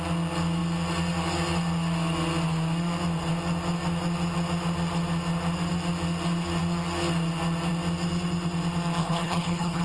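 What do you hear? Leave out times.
Multirotor drone's electric motors and propellers running in flight: a loud, steady hum, heard through the camera carried on board.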